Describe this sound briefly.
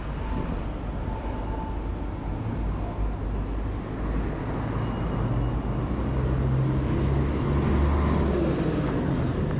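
Street traffic: motor vehicle engines running and passing, with a heavier engine passing close a little past the three-quarter mark.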